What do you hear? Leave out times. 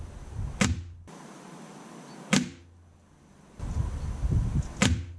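Five sharp cracks of air-rifle pellets striking a paper target on a wooden board, irregularly spaced.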